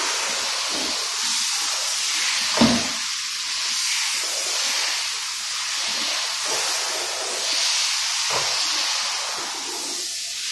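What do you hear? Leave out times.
Steady hiss.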